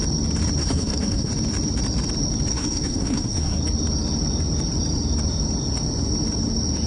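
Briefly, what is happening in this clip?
Crickets chirping in a steady, unbroken high-pitched chorus.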